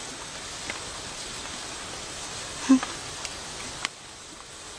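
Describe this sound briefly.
Steady outdoor background hiss with a few scattered faint clicks and rustles.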